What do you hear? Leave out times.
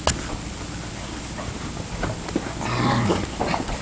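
Five-week-old Irish wolfhound puppies whining and scuffling as they play-attack at close range.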